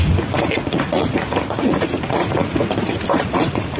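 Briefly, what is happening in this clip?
Puppies suckling at their mother: faint, irregular wet smacking and clicking sounds from their mouths as they nurse.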